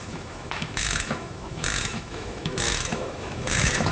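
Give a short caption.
Ratchet wrench clicking as it is worked back and forth on a cassette lock ring tool, tightening a bicycle cassette lock ring.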